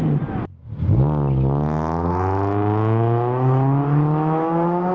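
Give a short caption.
Several modified cars accelerating away in turn, each engine revving up in pitch and dropping back at the gear changes.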